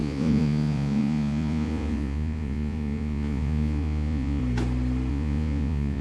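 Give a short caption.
Engine of a compact wheeled mini loader running steadily under the operator as it drives and works its front bucket, the engine note shifting several times in pitch.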